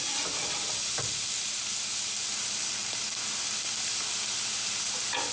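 Chopped green onions sizzling in hot oil in a nonstick pan, a steady hiss. Near the end, two sharp knocks of a spatula against the pan.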